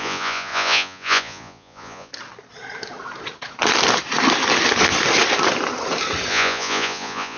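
A woven plastic feed sack rustling and crinkling as it is handled, then a longer stretch of rustling and scraping from about four seconds in as a plastic dipper scoops dry rice bran out of the sack.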